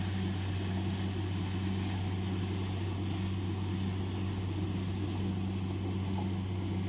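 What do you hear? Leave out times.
Truck-mounted borewell drilling rig running steadily at high engine speed, with a continuous hiss over the engine hum, at the finished 300-foot bore.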